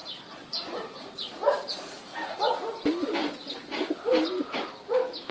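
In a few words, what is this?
pigeon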